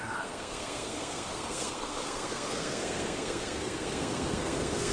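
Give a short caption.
Ocean surf washing up the beach and around the legs of someone standing in the shallows, with wind noise on the microphone.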